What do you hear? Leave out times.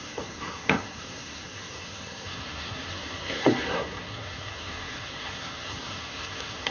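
Vegetables sizzling as they stir-fry in a pan.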